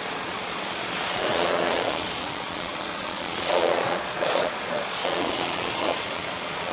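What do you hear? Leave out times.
Bosch AQT 125-bar, 1500 W electric pressure washer running steadily, with its high-pressure water jet spraying onto a car's wheels and body.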